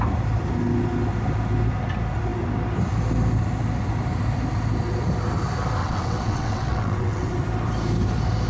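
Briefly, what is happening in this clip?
Wheeled excavator's diesel engine running steadily, with a constant hydraulic whine and shifting hydraulic tones as the boom, tiltrotator and bucket work through gravel.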